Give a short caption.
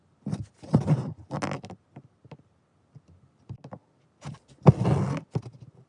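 Hand embroidery in chain stitch heard close up.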